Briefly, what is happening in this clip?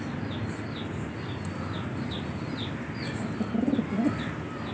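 Rock pigeons cooing softly now and then under a small bird's steady chirping.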